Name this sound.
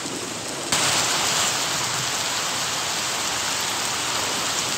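hiss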